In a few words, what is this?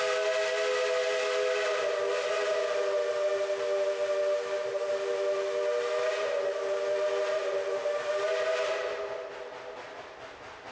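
steam whistle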